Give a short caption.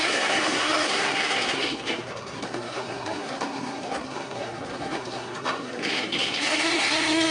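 Drill press running with a Forstner bit boring into wooden drawer fronts.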